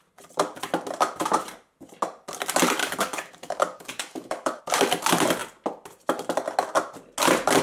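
Plastic sport-stacking cups being rapidly stacked and unstacked: several fast bursts of light plastic clicks and clatters with short pauses between them, the loudest burst near the end.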